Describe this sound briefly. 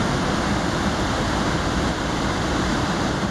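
Steady rushing of a fast-flowing river, an even roar of water with no pauses.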